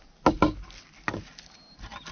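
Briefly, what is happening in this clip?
Dry vegetation rustling and crackling as it is handled, with scattered sharp snaps and knocks.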